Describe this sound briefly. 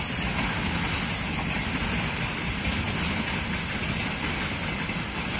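Freight train wagons (tank cars, hoppers and container flats) rolling past: steady noise of steel wheels on the rails.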